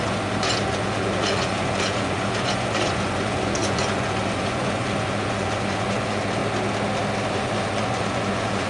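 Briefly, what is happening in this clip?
Forestry forwarder's diesel engine running steadily under the work of its hydraulic log crane.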